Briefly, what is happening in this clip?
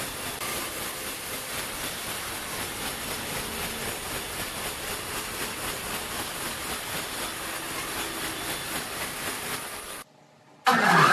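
A band saw running with its blade in a weathered round log, a steady noise with an even pulse.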